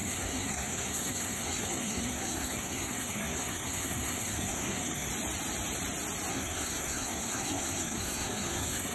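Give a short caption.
Mountain waterfall cascading down steep rock slabs: a steady rush of falling water that holds the same level throughout.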